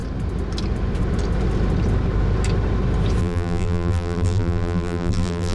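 Steady low rumble of a car heard from inside its cabin, growing a little louder over the first second or so, with scattered small clicks on top.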